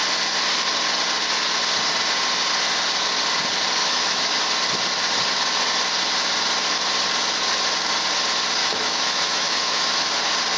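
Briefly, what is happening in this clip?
The three-cylinder diesel engine of a 1987 Ford LGT14D garden tractor idling steadily, freshly started cold after months of sitting.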